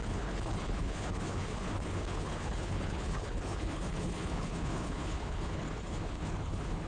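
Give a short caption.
Stock car's V8 engine running hard at speed, heard loud from inside the cockpit.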